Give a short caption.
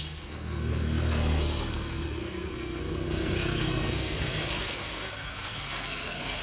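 Road traffic on a wet street.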